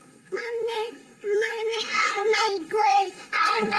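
A young child singing a tune without clear words: a run of short, high-pitched held notes with brief gaps between them.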